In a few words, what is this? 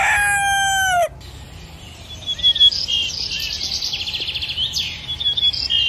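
rooster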